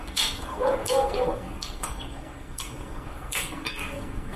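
Wet mouth clicks and lip smacks from chewing juicy rambutan flesh: a handful of sharp, irregularly spaced clicks.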